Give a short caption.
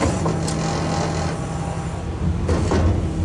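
Putzmeister concrete line pump running steadily with its hopper vibrator switched on, a steady mechanical drone.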